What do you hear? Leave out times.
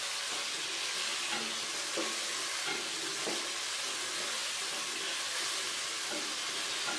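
Chopped tomatoes sizzling in hot oil with fried onions in a metal kadhai, a steady frying hiss. A wooden spatula scrapes and knocks against the pan now and then as they are stirred.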